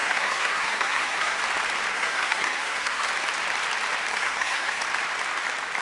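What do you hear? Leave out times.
Concert audience applauding steadily.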